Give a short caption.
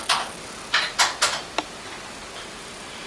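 Computer keyboard keys and mouse being clicked.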